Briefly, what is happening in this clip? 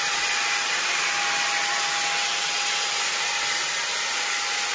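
Handheld pistol-grip electric air tool running steadily on the freshly painted motorcycle panel: a constant motor whine under a rush of blown air.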